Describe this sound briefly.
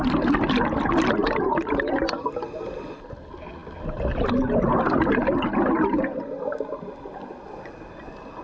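Scuba diver breathing through a regulator underwater.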